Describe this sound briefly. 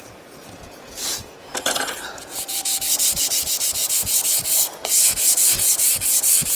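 Sandpaper on a wooden block rubbed rapidly back and forth over a row of thin hinoki kumiko strips held in a jig, widening the cut.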